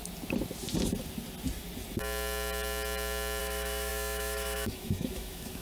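Steady electrical mains buzz with many evenly spaced overtones, cutting in with a click about one and a half seconds in and cutting off with a click about two and a half seconds later. A few short knocks come before and after it.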